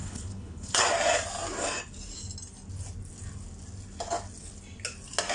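Metal spoon stirring soft, freshly pressure-cooked rice and moong dal in a pressure cooker, scraping against the pot: one longer scrape about a second in, then a few short scrapes near the end.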